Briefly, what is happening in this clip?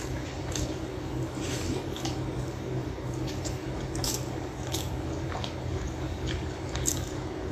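Close-miked chewing and biting of fried chicken, with many sharp wet mouth clicks and smacks throughout, over a steady low hum.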